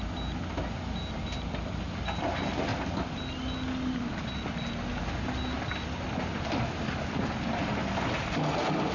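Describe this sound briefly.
Heavy diesel machinery working: a dump truck and a wheel loader run steadily, and loose rock clatters and rumbles as it slides off the tipped truck bed. A faint high reversing alarm beeps at an even pace through most of it.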